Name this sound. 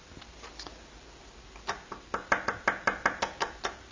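makeup brush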